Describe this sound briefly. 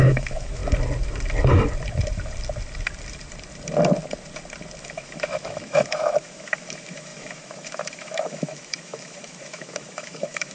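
Underwater sound from an action camera in its waterproof housing: muffled water noise and low rumble, with scattered clicks and knocks.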